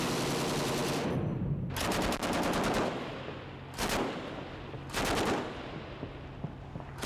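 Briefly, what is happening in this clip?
Belt-fed machine gun firing full-auto.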